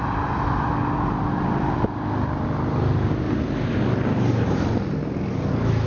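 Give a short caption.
Road and wind noise of a moving car, rising and falling in waves.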